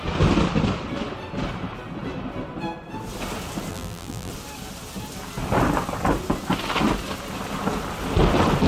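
Thunderstorm: steady rain with thunder. There is a crack of thunder at the start, more cracks and rumbles past the middle, and the loudest clap near the end.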